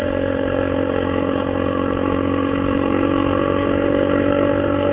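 KTM Duke 200's single-cylinder engine running at a steady cruising speed on the highway, an even drone of many steady tones that stays at one pitch throughout.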